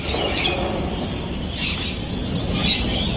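Birds calling at dawn: about four short, harsh, high-pitched calls, roughly a second apart.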